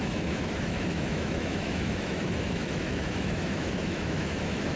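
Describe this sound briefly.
Steady rush of flowing river water.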